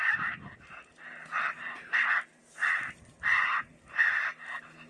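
Raccoon squaller call blown in a string of short, harsh squalls, about one or two a second, imitating raccoons fighting to draw raccoons out of the brush pile.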